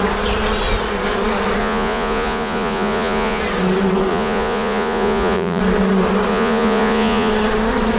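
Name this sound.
bee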